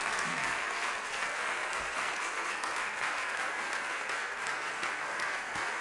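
Audience applauding, a steady round of many hands clapping that starts abruptly.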